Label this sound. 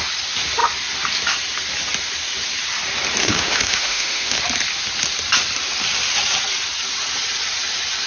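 footsteps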